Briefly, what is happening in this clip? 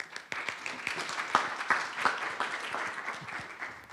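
Audience applause: a few scattered claps.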